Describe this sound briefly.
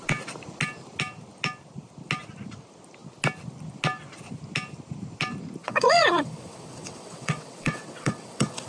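Cleaver chopping raw squirrel meat on a thick wooden plank.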